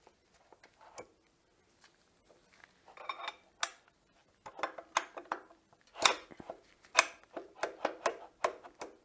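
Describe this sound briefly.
Metal parts of a planer clinking and knocking as a feed roller and its metal blocks are handled and fitted by hand.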